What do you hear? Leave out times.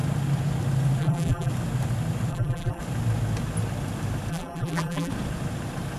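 Street traffic heard from a moving vehicle: a steady low rumble of engine and road noise.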